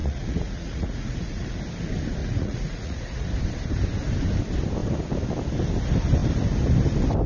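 Freshwater torrent from an overfull lagoon bursting through a sand bar to the sea: a steady rush of fast water, with wind rumbling on the microphone. Near the end the high hiss cuts off suddenly and a lower rush carries on.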